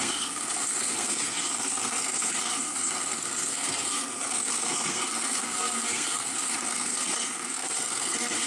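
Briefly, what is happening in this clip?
Super 8 film projector running steadily: a rapid mechanical ticking from the film advance over a constant hiss.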